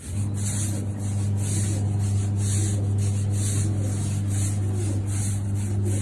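A stiff push broom scrubbing a wet carpet in repeated strokes, about two a second. About a third of a second in, an electric motor starts up with a steady low hum that runs on under the scrubbing. Pigeons coo faintly now and then.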